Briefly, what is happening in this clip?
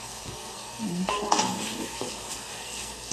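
Chicken pieces sizzling steadily in a wok as they brown in a little oil, before any water is added. A few short knocks and clatters of a spatula against the pan break through.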